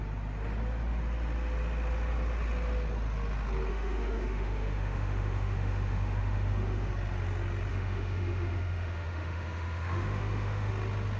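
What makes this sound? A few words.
engine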